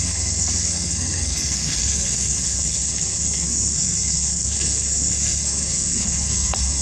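Steady high-pitched insect chorus droning without a break, over a low rumble, with a single sharp click near the end.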